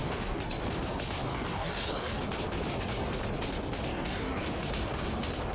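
PT INKA-built passenger train running at speed, heard right beside the coach: a loud, steady rumble and rush of air, with the clickety-clack of the wheels over the rails.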